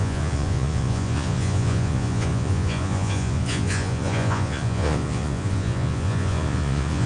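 Steady low hum and rumble of background noise, with a few light clicks of a metal spoon and fork against a ceramic plate, two close together about four seconds in.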